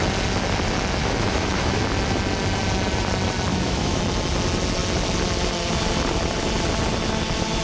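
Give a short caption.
Multirotor drone's motors and propellers running steadily.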